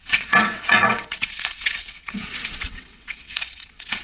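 Packaging being torn open and crinkled by hand to get at a coin, in irregular crackling bursts, loudest about half a second to a second in.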